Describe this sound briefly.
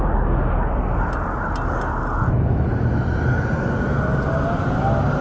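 Wind rush and road noise from a moving bicycle, heard on the handlebar camera's microphone.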